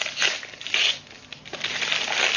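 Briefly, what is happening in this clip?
A newsprint-patterned paper package bag being worked open by hand, crinkling and rustling unevenly.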